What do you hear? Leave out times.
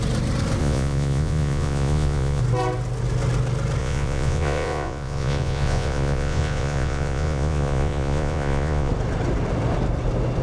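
Freight train of boxcars rolling past close by, a steady rumble and rattle of steel wheels on rail.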